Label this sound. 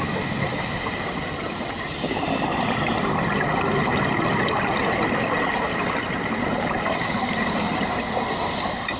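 scuba bubbles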